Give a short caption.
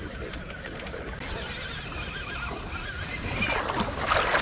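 Low wind rumble on the microphone with a few faint clicks.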